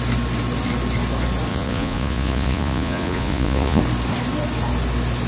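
Steady rush of running water with a constant machine hum, faint voices behind it.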